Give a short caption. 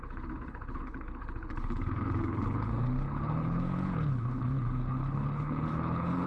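Motorcycle engine heard from on board, pulling away and accelerating up through the gears: its pitch climbs and drops back at each of about five upshifts.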